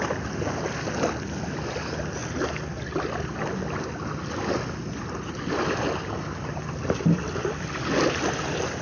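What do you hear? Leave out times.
Small waves lapping and splashing against an outrigger boat's hull and floats in shallow sea, with wind on the microphone. A steady low hum runs underneath, and occasional short knocks and splashes stand out.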